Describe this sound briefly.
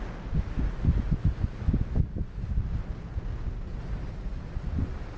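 Strong gusting wind blasting across a catamaran's deck and buffeting the microphone, over wind-driven chop in the harbour.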